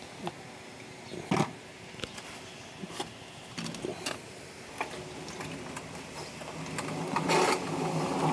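Handling a Kärcher wet-and-dry vacuum's stainless steel tank full of water: scattered light clicks and one sharp knock about one and a half seconds in, then water sloshing in the tank, growing louder near the end as the tank is tipped to be emptied.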